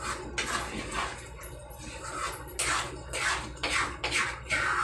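Spatula stirring thick bagoong alamang (shrimp paste) in a wok on the stove, a run of short scraping strokes about twice a second.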